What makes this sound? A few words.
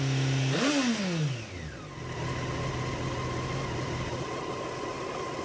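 motorcycle engine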